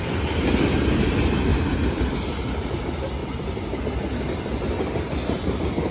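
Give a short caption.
Freight train cars, covered hoppers and tank cars, rolling past close by: a steady rumble of steel wheels on rail.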